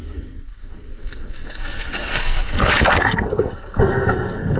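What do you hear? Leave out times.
Water sloshing and gurgling against a camera held by a freediver in the sea, with bubbles and small knocks.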